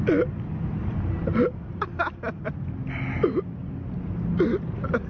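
Short pained vocal sounds from people whose mouths are burning from extremely hot chicken wings: about five brief gasps and 'ah' cries, with a sharp hiss of breath about three and a half seconds in. Under them runs a steady low rumble.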